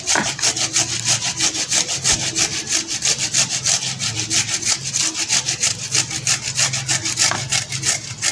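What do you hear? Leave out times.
Tomato being grated on a hand grater: faint, fast, steady strokes that repeat evenly.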